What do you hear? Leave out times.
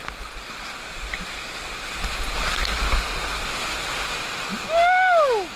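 River rapids rushing steadily around a kayak.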